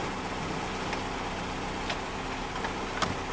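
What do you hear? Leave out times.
1966 Volkswagen Beetle's air-cooled flat-four engine heard from inside the cabin while driving.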